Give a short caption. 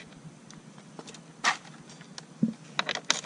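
Hand socket ratchet clicking as it backs out 10 mm bolts.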